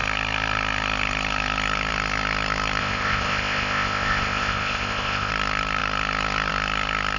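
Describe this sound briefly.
TGB Blade 550 ATV engine running while the quad rides over snow.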